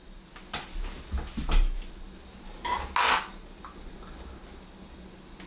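A person moving at a computer desk: scattered light clicks and knocks, a few dull thumps between one and two seconds in, and a short breathy rustle a little after three seconds.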